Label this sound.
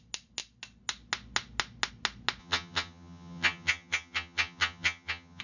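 tonearm housing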